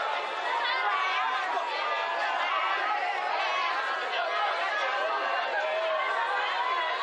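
Many voices talking and calling out at once, overlapping without a break: rugby players and sideline spectators chattering around a ruck, at a steady level.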